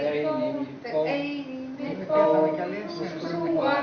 neoscenes: practice for Jon's 80th